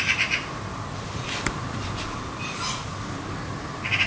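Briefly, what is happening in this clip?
Magpie chattering.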